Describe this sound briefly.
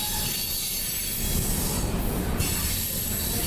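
Loaded coal hopper cars of a long freight train rolling slowly past, a steady heavy rumble of wheels on rail with thin high-pitched wheel squeal coming and going over it.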